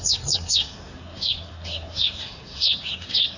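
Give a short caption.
Small songbirds calling.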